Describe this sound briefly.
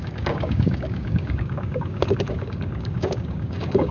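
Scattered small taps and drips as a wet fishing line and float are handled on a wooden boat deck, over steady low background noise.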